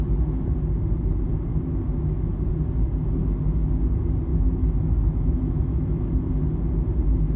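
Car driving on a paved road, heard from inside the cabin: a steady low rumble of road and engine noise.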